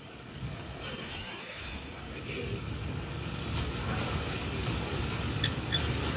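Ground firework going off: a loud whistle, falling slightly in pitch, starts about half a second in and lasts about a second. After it comes a quieter steady hiss of the fountain spraying sparks, with a few faint crackles near the end.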